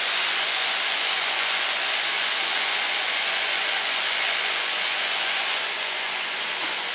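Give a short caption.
Sawmill band resaw running and cutting through wooden planks: a loud, steady noise of machinery and blade in wood that shifts abruptly several times.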